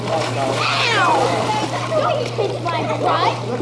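Voices with high, swooping squeal-like calls about a second in, over light splashing of water in a pool.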